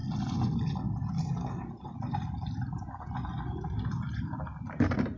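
Water poured from a bucket into the top of a vertical PVC borehole pipe, filling the deep-well suction line to prime it. A sharp knock about four and a half seconds in is the loudest sound.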